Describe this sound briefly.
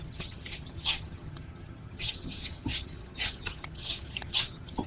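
Latex-gloved hands squeezing and pressing sticky cooked rice into a ball.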